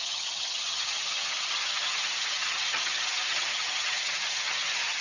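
Raw nendran banana slices deep-frying in a kadai of hot oil: a steady, dense sizzle of bubbling oil flecked with fine crackles. The oil is still bubbling hard because the slices are still giving up moisture and are not yet cooked crisp. The sizzle dies down once they are done.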